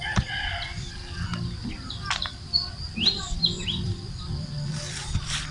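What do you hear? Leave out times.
A hoe chopping into clay soil while a hole is dug.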